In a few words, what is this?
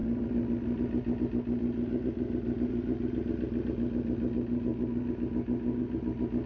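motorcycle engine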